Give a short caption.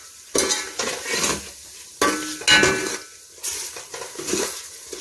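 A spoon stirring spiced masala in a cooking pot, scraping and knocking against the pot with a handful of sharp, ringing clinks at uneven intervals.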